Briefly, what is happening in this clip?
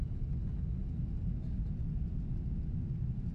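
Steady low rumble inside the cabin of an Airbus A380 taxiing after landing.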